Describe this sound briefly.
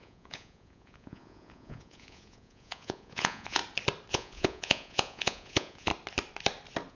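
A deck of oracle cards being shuffled by hand.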